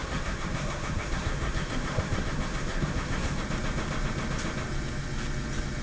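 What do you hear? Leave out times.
A steady machine hum with a fast rhythmic pulse.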